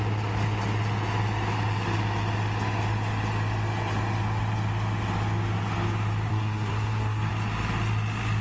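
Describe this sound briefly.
International 1256 tractor's diesel engine running steadily under load as it drives past pulling a New Holland 790 forage chopper cutting hay, with a constant low hum and the chopper's machine noise.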